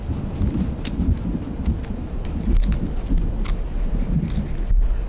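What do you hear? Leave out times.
Wind buffeting the microphone of a handheld camera, an uneven low rumble, with a few sharp clicks of handling.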